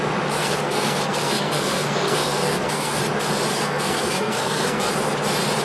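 Aerosol spray-paint can hissing in short, rapid bursts, about three a second, starting a moment in.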